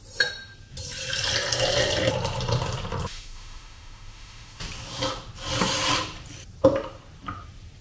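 Liquid poured into a tall glass jar for about two seconds, then a shorter second pour about five and a half seconds in, with a sharp clink of a container just after.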